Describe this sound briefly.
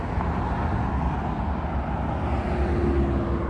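Street traffic noise, with vehicles running by as a steady rumble.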